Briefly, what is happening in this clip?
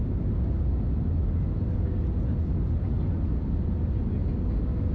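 Cabin noise inside an Airbus A321neo on approach: a steady low rumble of airflow and its Pratt & Whitney PW1100G geared turbofan engines, with a faint steady tone running through it.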